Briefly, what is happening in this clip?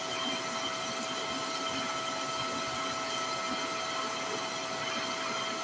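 DC TIG welding arc from an ArcCaptain TIG 200 burning steadily while laying plug welds: an even hiss with a steady high whine running through it.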